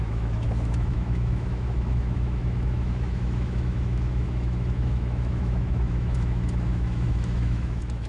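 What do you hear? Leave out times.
A 2006 VW Beetle's diesel engine driving, heard from inside the car, with a steady low hum.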